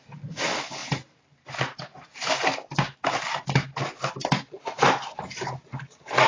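Hockey card pack wrappers crinkling and tearing, with packs and cards handled, in an irregular run of short rustles and crackles. The loudest comes near the end.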